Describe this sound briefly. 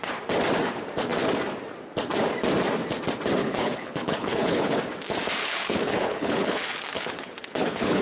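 Aerial fireworks bursting in rapid succession.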